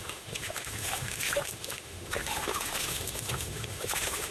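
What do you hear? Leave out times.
Kayak paddle strokes: the blade dipping and pulling through the water, with irregular splashes and trickling drips.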